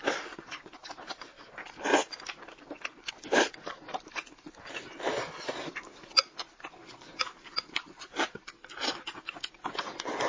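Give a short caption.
Noodles being slurped from a bowl of broth and chewed.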